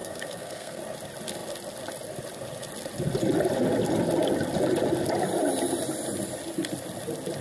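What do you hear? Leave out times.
A scuba diver's regulator breathing, heard underwater.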